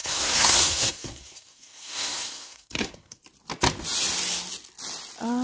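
Tissue paper rustling and crinkling as it is pulled out of a paper gift bag, loudest over the first second and a half, then in shorter handfuls with a couple of sharp crackles.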